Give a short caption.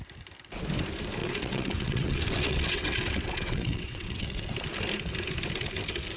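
Wind rumbling on the microphone.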